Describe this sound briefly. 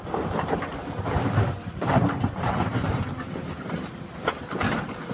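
Cat 312E L excavator's steel bucket scraping into a pile of old bricks and scooping them up.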